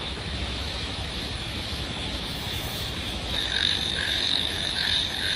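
Frogs calling in a wet field: a faint, steady high-pitched chorus, joined a little over halfway by a nearer frog croaking over and over, about three calls a second.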